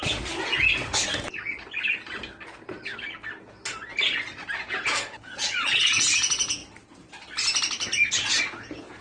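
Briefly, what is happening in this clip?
A pair of budgerigars chirping and chattering throughout, with a few short bursts of wing flapping.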